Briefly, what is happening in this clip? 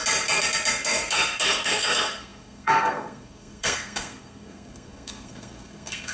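Metal kitchenware being handled over a stainless steel mixing bowl: scattered clinks and knocks.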